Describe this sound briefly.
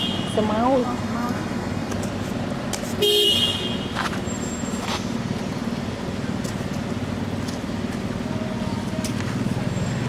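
Vehicle horns on a nearby road tooting in short blasts, about five in all.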